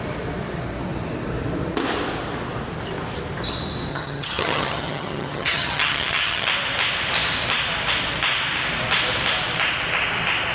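Table tennis ball being struck back and forth in a rally: sharp clicks off bats and table, scattered at first, then a steady run of about two hits a second from about halfway in, with short high squeaks in between.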